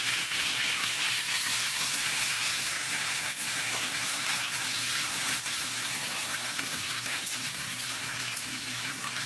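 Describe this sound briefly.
Moose chuck roast searing in hot canola oil in a stainless steel skillet.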